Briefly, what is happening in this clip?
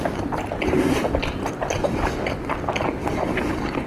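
A person chewing a mouthful of savoury crepe close to the microphone, with many small, irregular mouth and food clicks.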